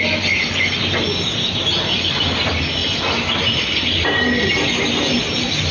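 Outdoor background of birds chirping and insects trilling, with a brief higher call about four seconds in.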